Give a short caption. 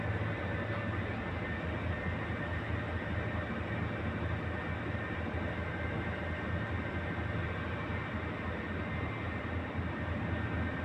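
Tugboat's diesel engine running steadily under load while towing a barge: a deep, rapid throb with a faint steady whine above it.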